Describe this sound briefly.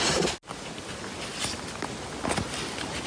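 Footsteps and trekking-pole clicks on a dirt and gravel trail, with backpack and phone rustle.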